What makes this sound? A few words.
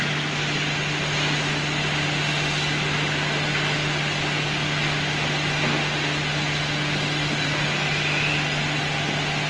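boring machine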